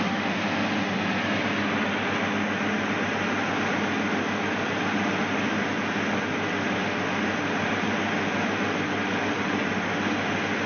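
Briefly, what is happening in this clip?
Asphalt paver's diesel engine running steadily under load, heard up close from on the machine.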